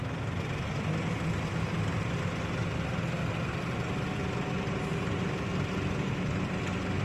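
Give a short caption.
Diesel engine of an Isuzu Deca six-wheel dump truck running steadily as the loaded truck works across a muddy site.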